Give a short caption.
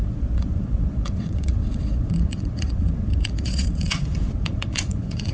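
Scattered sharp clicks and taps of small hard objects being handled during a phone repair.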